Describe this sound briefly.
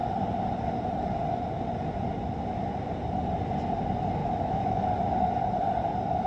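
Doha Metro train running steadily between stations, heard from inside the front car: a constant low rumble with a steady whine over it.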